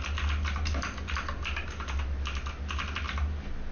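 Typing on a computer keyboard: a quick, uneven run of keystrokes that stops shortly before the end, over a steady low hum.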